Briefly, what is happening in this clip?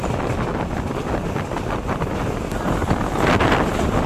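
Ananthapuri Express passenger train running at speed, heard from an open coach doorway. The wheels rumble steadily on the rails and wind buffets the microphone.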